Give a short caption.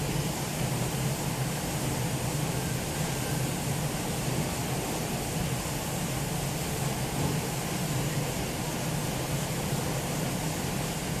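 Automatic 1 ml syringe assembly machine and its parts conveyor running: a steady, unbroken mechanical noise.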